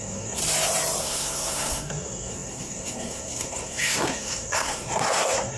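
Aerosol spray can of cleaner hissing in several bursts of varying length.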